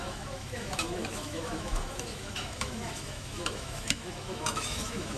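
Monjayaki batter and chopped cabbage sizzling on a hot iron griddle while two metal spatulas scrape, chop and tap against the plate in quick, irregular clicks.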